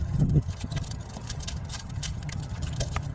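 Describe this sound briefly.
Paper charcoal sack and lumpwood charcoal burning in a chiminea, crackling with many sharp snaps over a steady low rumble.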